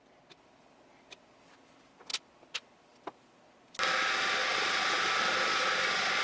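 A few sharp, separate clicks and taps of small aluminium parts and a scriber on a workbench. About three and a half seconds in, a milling machine starts loud and steady as its end mill cuts an aluminium block held in a vise.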